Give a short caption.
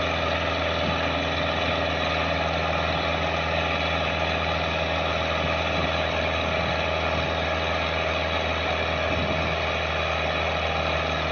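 Diesel engine of a Russian-made farm tractor running hard under heavy load as it drags a loaded trailer through soft field, a steady deep drone that sags slowly in pitch as the engine lugs. It is pouring black exhaust smoke, the sign of an engine labouring and over-fuelling under the strain.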